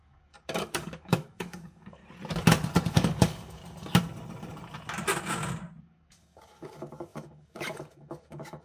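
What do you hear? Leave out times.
Lettuce leaves rustle as they are torn.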